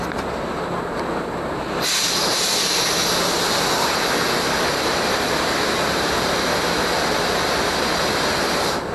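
Air hissing at the valve at the base of an inflatable tent's air-beam leg. It starts abruptly about one and a half seconds in, runs steadily, stops about eight and a half seconds in, and comes back in one short burst just after.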